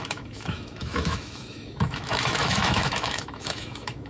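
Plastic zip-top bag crinkling and rustling as gloved hands work marinated steak strips into it, with small irregular clicks and a louder stretch of handling about two seconds in.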